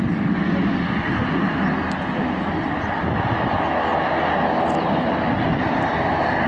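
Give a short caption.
Airbus A320 airliner's jet engines heard from a distance on final approach, a steady whine and rush.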